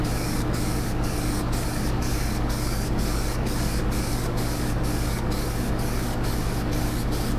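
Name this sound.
spray can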